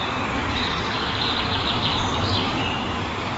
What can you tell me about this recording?
Soundscapes > Nature
Kraków, Las Wolski, Rezerwat Panieńskie Skały
The sound of the birds in the forest and airplanes in the sky. Some human noises in the background, even cars on the road.